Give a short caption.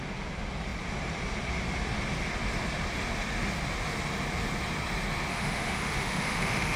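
Electric-locomotive-hauled train passing close alongside the platform.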